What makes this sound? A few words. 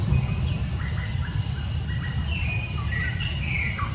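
bird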